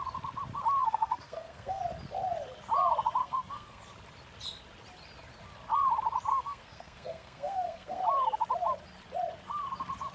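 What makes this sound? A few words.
dove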